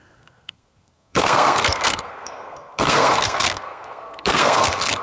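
Three shots from a Henry All-Weather lever-action rifle in .44 Magnum, about a second and a half apart, each trailing off in a short echo.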